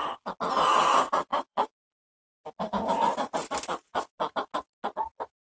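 Rhode Island Red hen clucking in a quick series of short calls, breaking off about one and a half seconds in and then starting again. The owner hears the hen as a little unhappy.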